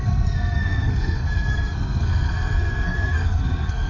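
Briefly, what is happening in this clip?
Formula E Gen2 race car's electric motor and transmission whine at racing speed, several high tones together over a low road and tyre rumble.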